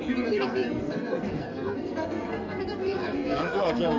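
Several people talking over one another at once: indistinct crowd chatter, with no single voice standing out.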